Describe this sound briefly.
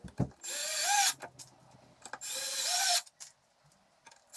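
Cordless drill driving screws into pine slats.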